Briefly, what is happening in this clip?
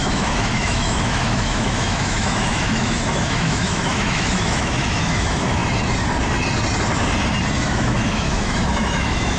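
BNSF freight train rolling past, a steady rumble of cars and wheels on the rails.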